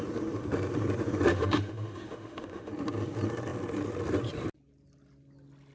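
Rumble of small wheels rolling over rough exposed-aggregate concrete, with a couple of jolts about one and a half seconds in. It cuts off abruptly near the end, giving way to a quiet steady low hum.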